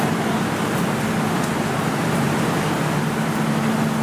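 Cabin running noise of an MTR Tung Chung Line K-train electric multiple unit travelling at a steady speed: an even rumble of wheels on rail with a constant low hum.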